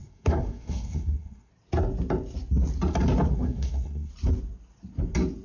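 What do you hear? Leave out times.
Napa cabbage leaves being pulled off the head and set down on a cutting board: rustling and crackling of the crisp leaves with soft knocks against the board, in several separate bursts.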